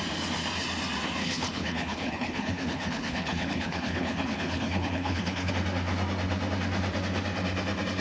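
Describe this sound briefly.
A steam bus's engine running as the bus drives past and climbs the hill, a steady mechanical train-like clatter, with other traffic.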